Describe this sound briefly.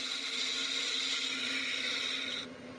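Wood lathe turning an oak blank.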